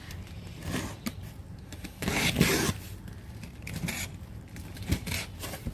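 Packaging being torn and handled as a cardboard box is opened: rough tearing and scraping sounds, loudest in a burst of under a second a little over two seconds in, then scattered short scrapes and knocks.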